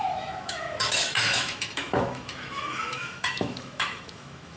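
Stainless steel mixing bowl clinking and knocking as chicken pieces are rubbed with wet masala marinade by hand: a string of sharp clinks, the loudest about one and a half seconds in, with fainter knocks later on.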